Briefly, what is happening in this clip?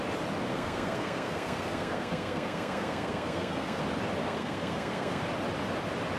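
Whitewater rapids rushing steadily and loudly through a canoe slalom course.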